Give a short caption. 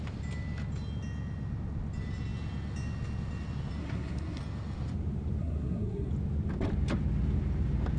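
Car engine running steadily, a low rumble throughout.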